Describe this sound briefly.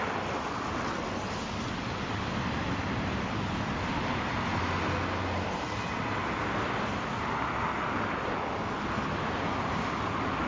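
Street traffic on a wet, slushy road.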